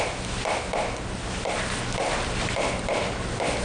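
Chalk tapping and scraping on a blackboard as a formula is written: about ten short, sharp clicks at uneven intervals over a steady low room hum.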